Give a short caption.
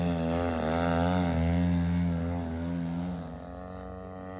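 Radio-controlled model airplane engines buzzing in flight, the pitch rising and falling with throttle and passes.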